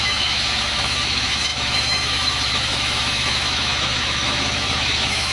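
Large sawmill bandsaw running steadily, its blade sawing kapok (randu) wood slabs into thin boards: a low even hum under a continuous hiss.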